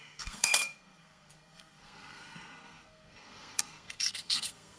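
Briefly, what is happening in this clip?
Handling a rubber air-induction hose and a metal hose clamp on a dirt bike: rubbing and scraping.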